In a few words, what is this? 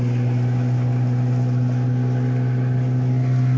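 outboard motor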